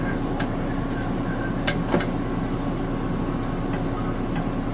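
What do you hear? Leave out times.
Light clinks of hand tools and metal parts being handled.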